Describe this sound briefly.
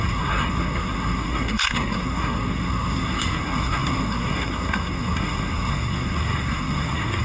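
ATV engine idling.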